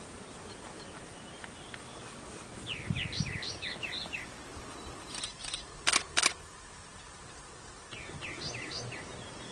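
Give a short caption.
A bird calling over faint steady background noise.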